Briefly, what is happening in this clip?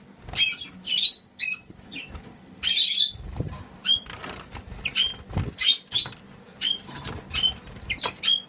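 Caged songbirds chirping: a steady run of short, sharp high calls, some in quick clusters.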